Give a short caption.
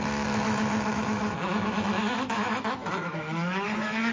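Competition car's engine revving up and dropping back several times as it runs around the track.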